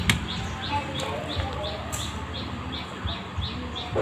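A small bird chirps over and over, short high chirps at about three or four a second. A sharp click about a third of a second in and a few soft knocks come from handling the metal set-top box.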